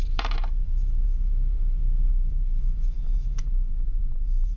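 A loud steady low hum throughout, with a brief rustle about half a second in and a single light click about three and a half seconds in as a knife in a wooden sheath is handled.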